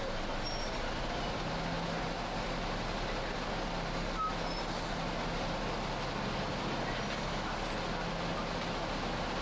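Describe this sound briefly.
Steady running noise of buses idling in a bus terminus.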